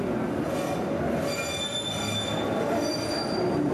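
Vintage IRT Lo-V subway train pulling into the platform: a steady rumble, with a high-pitched metallic squeal of several tones setting in about one and a half seconds in and carrying on.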